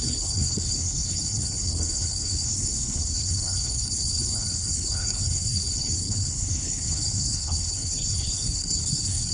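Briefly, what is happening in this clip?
A steady, high insect chorus of crickets or cicadas, over a low rumble.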